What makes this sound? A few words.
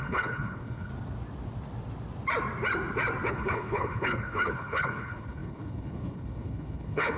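dog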